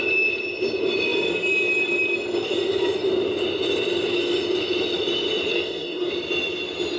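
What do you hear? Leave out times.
Norfolk Southern coal train's hopper cars rolling past: a steady rumble of wheels on rail, with a high, steady wheel squeal over it.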